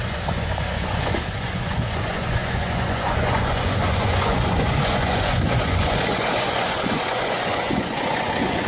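Mitsubishi Shogun 4x4's engine running at low revs as it crawls down a rocky, wet trail, with small knocks of the tyres over stone. The low engine sound drops away about six and a half seconds in.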